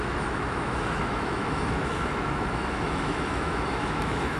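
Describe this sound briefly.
Diesel freight locomotives led by an EMD SD50-3 with a 16-cylinder EMD 645 engine, drawing closer and rolling over a steel trestle at low speed. The engine noise and the wheel rumble grow steadily louder.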